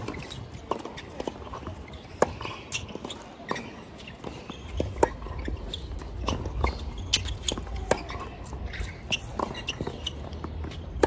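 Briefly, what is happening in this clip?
Tennis balls being struck by rackets and bouncing on the court: a string of sharp pops and knocks at uneven intervals over a low rumble.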